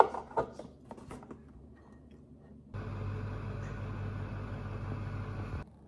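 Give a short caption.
Paper drink cartons and a mug handled on a kitchen counter: light taps and knocks.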